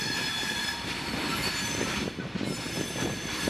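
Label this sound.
freight train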